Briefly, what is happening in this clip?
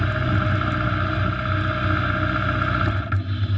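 A vehicle engine runs at low speed.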